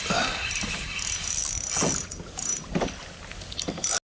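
A light spinning reel whining on its drag and being wound as a hooked snapper is played, with wind rumble on the microphone and a few soft knocks about a second apart. The sound cuts out briefly near the end.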